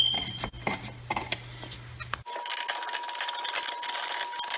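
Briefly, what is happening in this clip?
Screwdriver turning out the metal mounting screws of a wall outlet, with small irregular clicks, ticks and scrapes of metal on metal.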